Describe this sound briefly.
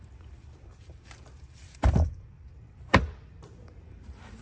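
Knocks, clicks and clatters of a pickup's rear-cab fold-flat load floor being folded away and the rear bench seat cushion dropped back into place: a string of separate thumps.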